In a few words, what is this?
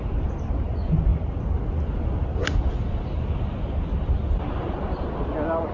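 golf club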